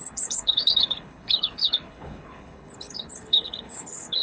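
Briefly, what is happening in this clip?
European robin singing.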